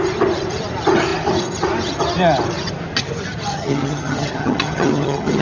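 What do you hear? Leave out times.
Large curved fish-cutting knife sharpened on a whetstone: the steel blade is drawn over the stone again and again, a repeated rasping scrape.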